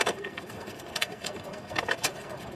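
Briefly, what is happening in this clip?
Irregular sharp clicks and knocks from bricklaying work: a steel trowel and bricks knocking against the wall.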